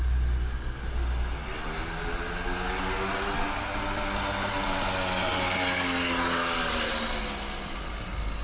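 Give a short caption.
A road vehicle drives past close by: its engine note climbs as it approaches and drops after it passes.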